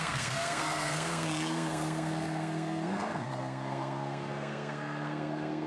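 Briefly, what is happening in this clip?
Rally cars driven flat out on a gravel stage one after another, among them a Subaru Impreza and a Renault Mégane coupé. Each engine climbs in pitch, drops sharply at a gear change and climbs again, over and over.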